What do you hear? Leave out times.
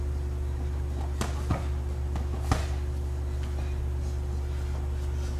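Boxing sparring in gloves: a few short, sharp smacks of contact.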